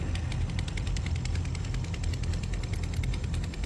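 A small engine running steadily, a low rumble with a rapid, even ticking over it.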